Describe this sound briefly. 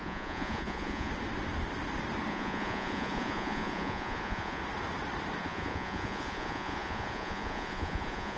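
A 2014 Spartan Gladiator fire engine runs loudly as it pulls out to respond.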